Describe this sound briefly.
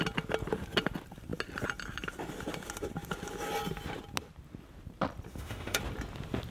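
Camp cookware being handled: a string of separate clinks and knocks from a metal pot and utensils, some ringing briefly, with water being poured into the pot.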